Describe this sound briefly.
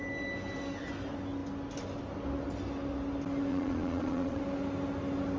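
Steel mill machinery noise while molten steel is poured into a ladle and the ladle is hoisted.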